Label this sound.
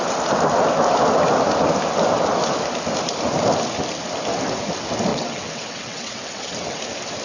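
thunderstorm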